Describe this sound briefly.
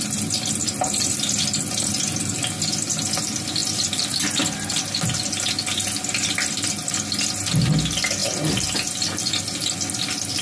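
Chopped onion frying in oil in an aluminium pot.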